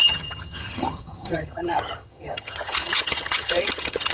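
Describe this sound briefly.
A dog splashing as it wades out of shallow pond water.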